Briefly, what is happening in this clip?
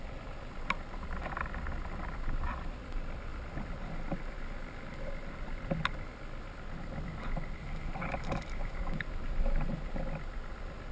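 Muffled underwater sound picked up through a camera's waterproof housing: a steady low rumble with a faint hum, broken by a few sharp clicks and soft irregular thuds.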